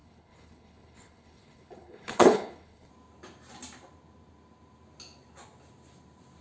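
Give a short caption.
Metallic clanks and knocks of electric motor parts being handled.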